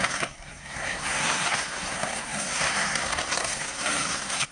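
Hockey skate blades scraping and carving across outdoor pond ice, a steady hiss that drops away briefly about half a second in and again near the end.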